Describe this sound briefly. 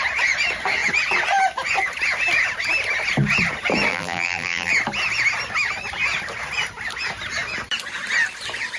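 A flock of farm fowl calling, many short overlapping calls throughout.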